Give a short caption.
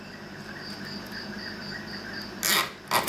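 Saw blade of a Leatherman Super Tool 300 EOD multi-tool cutting a thin metal tube held in a bench vise, in fast back-and-forth rasping strokes.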